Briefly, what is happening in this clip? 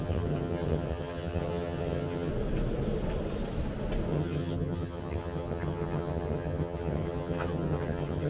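Hurricane-force wind with heavy driving rain.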